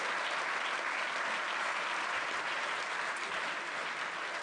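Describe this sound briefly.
Large audience applauding.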